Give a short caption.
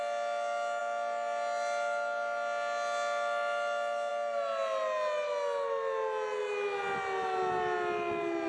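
Fire station house siren, a pole-mounted horn array, sounding in its noon test.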